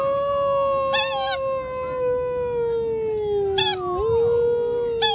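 A man's long wordless hunting call through cupped hands, imitating a wild animal: one held, howl-like cry that swoops up, then slowly sinks in pitch, jumps up again about three and a half seconds in and sinks once more. Short, high warbling squeaks sound three times over it.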